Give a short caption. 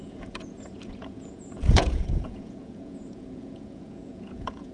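Small birds at a window feeder: irregular knocks and taps as they land and peck at seed.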